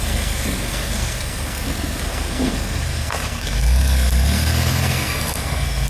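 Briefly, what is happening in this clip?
Engine of a supercharged flat-fender Jeep rock crawler revving in bursts as it crawls over rocks.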